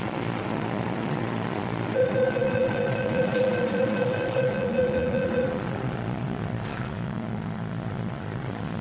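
MTR M-Train door-closing warning: a pulsing buzzer beep, about three pulses a second for three and a half seconds, starting nearly two and a half seconds in, over the train's steady hum. A hiss comes in with the beeping, and a short knock follows about six and a half seconds in.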